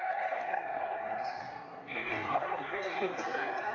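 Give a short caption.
A basketball bouncing on a hardwood gym floor as it is dribbled and passed in a pickup game, over players' voices calling out across the gym.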